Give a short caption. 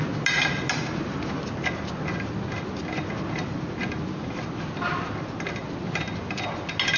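Spanner and bolts clinking and knocking against steel as the bolts of a Chevrolet Lanos gearbox mount bracket are undone and the bracket is taken off. The clicks and knocks are scattered, some in quick runs.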